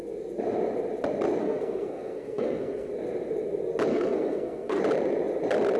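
Padel rally: a string of sharp pops from rackets striking the ball and the ball bouncing, roughly one to two a second with some close pairs, over a steady background hum.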